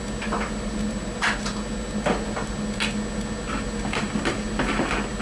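Latex modelling balloon squeaking and creaking as it is handled and drawn on with a felt-tip marker: a scattered series of short, sharp squeaks and ticks.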